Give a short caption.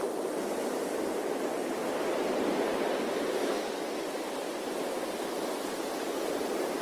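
Ocean surf breaking on a sandy beach: a continuous rushing wash that swells as each wave breaks.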